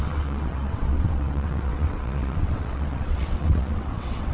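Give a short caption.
Distant train on the curved track.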